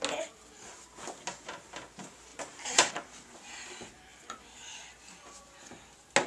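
Plastic toy kitchen being handled: a string of light clicks and knocks from small plastic cups set down on its stovetop and its plastic cabinet door being opened, the loudest knock about three seconds in and a quick double knock near the end.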